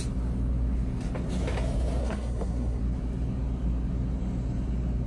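Laptop booting from a 2.5-inch hard drive: a steady low hum, with a brief rustle just after the start and a few light clicks around one and a half seconds in.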